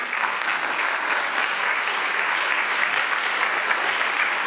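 Audience applauding steadily, a dense sustained clapping from a large crowd.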